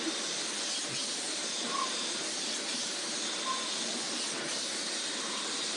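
Metal spinning machine running, its forming roller pressed against a metal pot blank turning on the mandrel: a steady hissing machine noise, with a couple of brief faint squeaks about one and a half and three and a half seconds in.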